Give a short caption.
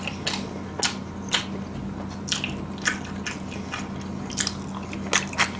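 Close-miked chewing of a mouthful of pizza: many short, wet mouth clicks and crackles at irregular intervals.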